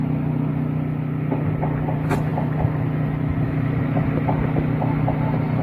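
A steady low mechanical hum, with a single sharp click about two seconds in.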